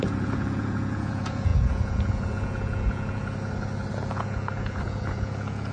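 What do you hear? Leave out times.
Jeep Wrangler Willys engine running steadily at low revs while crawling slowly over rock.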